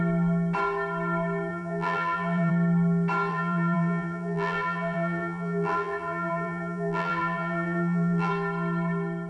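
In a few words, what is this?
church bell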